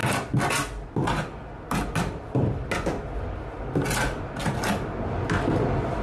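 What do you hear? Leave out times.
Terracotta hexagonal floor tile being handled and set into mortar by hand.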